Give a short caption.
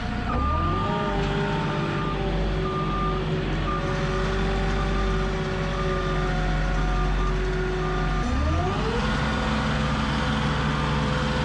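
Moffett truck-mounted forklift's diesel engine running, its revs rising and falling several times as it manoeuvres. Its reverse alarm beeps in long stretches over the engine.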